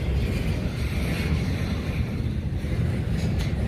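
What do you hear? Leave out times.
Wind buffeting the microphone.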